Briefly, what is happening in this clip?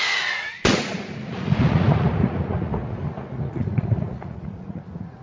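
Colpo 45 scream shell, a 45 mm firework shell.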